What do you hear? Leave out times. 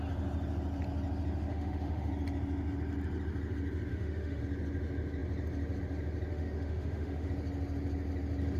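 An engine running steadily at a constant speed, with an even low drone.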